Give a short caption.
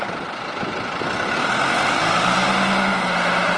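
Caterpillar RT80 telescopic forklift's diesel engine running as the machine drives.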